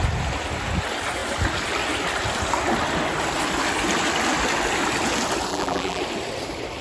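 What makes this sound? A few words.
stream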